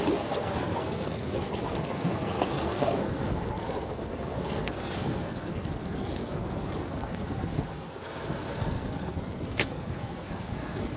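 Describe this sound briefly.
Steady wind buffeting the microphone over river water washing against a rocky bank, with a few short, sharp clicks.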